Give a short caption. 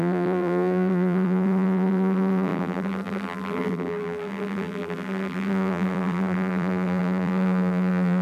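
A Ferrari's engine heard from inside the cabin, pulling hard under acceleration with rising pitch.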